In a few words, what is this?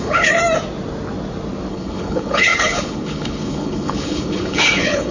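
cat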